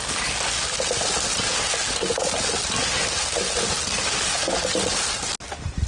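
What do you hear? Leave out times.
Gloved hands tossing shredded green papaya salad in a stainless steel bowl: a dense crinkling rustle of thin plastic gloves and crackling shreds, with small clicks against the bowl.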